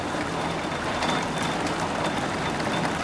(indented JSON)
{
  "title": "Anholt Skole, Danmark - Rain shower",
  "date": "2012-08-22 17:00:00",
  "description": "The recording was made inside, under a window, and documents the varied intensity of a heavy rain shower. It was made using a Zoom Q2HD on a tripod.",
  "latitude": "56.70",
  "longitude": "11.55",
  "altitude": "10",
  "timezone": "GMT+1"
}